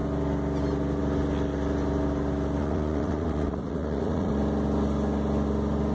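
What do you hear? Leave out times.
Engine of a vehicle driving slowly across sand, heard from inside the cab as a steady drone with a few brief dips.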